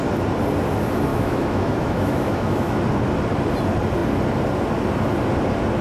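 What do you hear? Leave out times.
Steady low rumble with a faint constant hum, typical of a cruise ship's engines and machinery heard from the open deck.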